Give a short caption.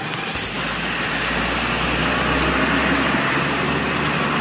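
Steady outdoor hiss of ambient noise.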